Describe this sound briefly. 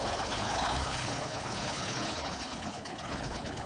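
Cummins 855 turbo diesel inline-six of a 1976 Ford 9000 dump truck running steadily.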